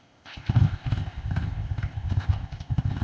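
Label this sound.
engine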